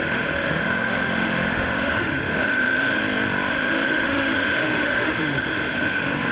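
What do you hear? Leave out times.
Dirt bike engine being ridden over rough trail, its pitch rising and falling constantly as the throttle is worked.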